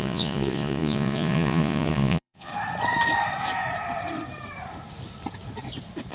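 A rooster crowing once in the background, a long call just after a brief dropout in the sound about two seconds in. Before it there is a low steady hum with short chirps, and after it faint scattered chirps and clicks.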